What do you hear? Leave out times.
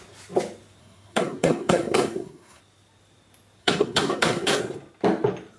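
Mallet striking the crankcase half of a Mercury 2.5-litre two-stroke V6 outboard powerhead to break it free from the block. There is a single blow.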